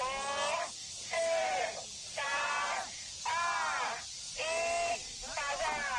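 A crowd of students chanting a launch countdown in unison, one count about every second.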